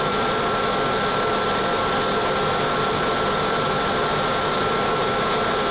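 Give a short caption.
Running equipment in the machine room of a series 461 electric locomotive: a steady, loud mechanical whir with a constant high whine.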